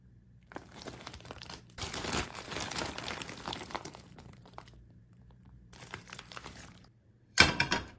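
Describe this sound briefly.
A plastic bag of frozen gyoza crinkling, a knock.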